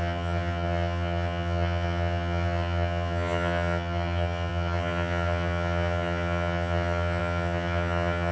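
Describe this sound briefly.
Gehl skid steer loader's engine running steadily near idle. A few times the engine note dips briefly as the hydraulics swing and tilt the grader blade.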